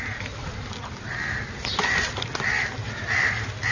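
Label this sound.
bird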